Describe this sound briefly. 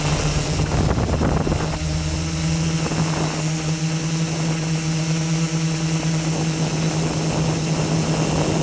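A multirotor drone's motors and propellers whining steadily, the pitch shifting now and then as it manoeuvres, with wind noise on its on-board microphone.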